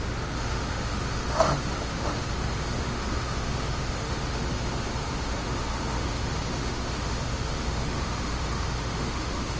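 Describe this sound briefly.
Steady background hiss with a low hum: room noise with no clear source of its own.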